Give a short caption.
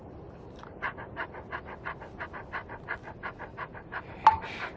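A dog gives a few short, sharp yips that fall in pitch.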